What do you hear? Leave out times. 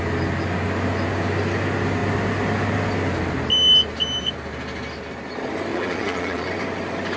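Off-road dump truck's diesel engine running in the cab as the truck drives over a dirt site, with a deep steady hum.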